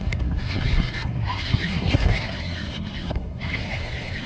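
Baitcasting reel being cranked, giving a wavering, squealing whir as line is wound in, with a brief pause about three seconds in.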